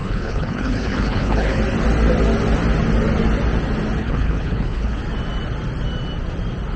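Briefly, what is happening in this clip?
City street traffic: a motor vehicle passes close by.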